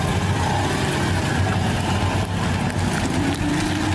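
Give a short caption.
Propane-fuelled Cat forklift engine running steadily as the truck drives, backs and turns.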